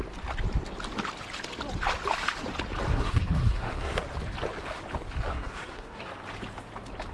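Splashing of someone wading through shallow running water, with wind rumbling on the microphone.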